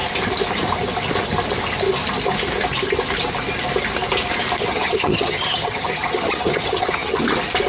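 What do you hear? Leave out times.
Steady trickle of running water, with scattered light clicks and rustles of a wild boar sow and her striped piglets rooting in the dirt and leaf litter.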